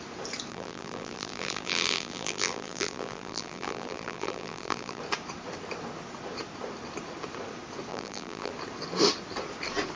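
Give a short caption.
Close-miked eating: wet chewing and lip smacks with scattered sharp clicks, as pieces of barbecued pork and breaded fish fillet in creamy sauce are bitten and chewed.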